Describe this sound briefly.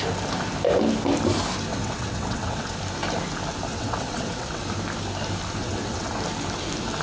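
Thick masala gravy simmering in a steel kadai: a steady, quiet bubbling hiss.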